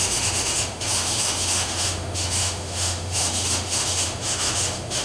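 A drawing pencil rubbing and scratching across paper in quick repeated strokes, each a short hiss with a brief gap between, as lines are sketched and gone over.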